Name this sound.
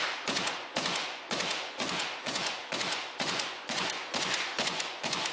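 rifle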